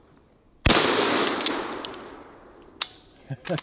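A single .44 Magnum shot from a Marlin 1894 Cowboy Limited lever-action rifle about a second in, its report echoing and fading over about two seconds. A couple of short, sharp clicks follow near the end.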